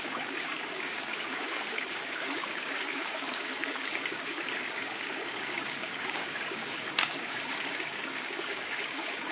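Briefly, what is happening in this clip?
Shallow stream trickling and running over stones, with a few sharp clicks and small splashes as hands work in the water.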